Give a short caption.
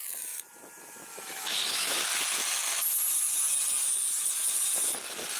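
Electric angle grinder grinding a weld seam on an aluminium pontoon tube.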